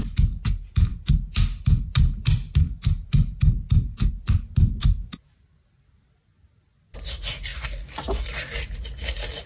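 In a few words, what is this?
mortar and pestle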